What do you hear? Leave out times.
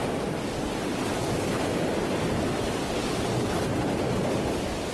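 Pacific Ocean surf washing against a rocky outcrop.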